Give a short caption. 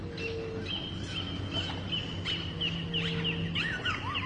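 Forest birds chirping.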